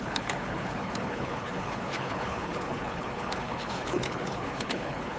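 Scattered faint clicks as a chrome windshield molding is pressed by hand into place along the windshield rubber, over a steady background hum.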